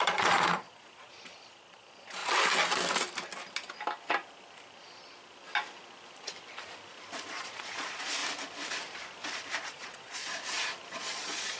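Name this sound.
sanding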